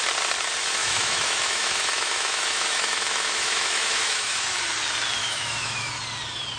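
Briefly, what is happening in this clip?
Corded electric drill spinning a wet paint roller at high speed to fling the rinse water out of its nap.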